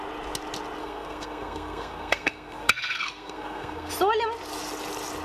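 Cubes of marzipan dropped into a stainless steel soup pot onto bread and almond flakes: a few light clicks and knocks, with a short rattle just after two and a half seconds in, over a steady low hum.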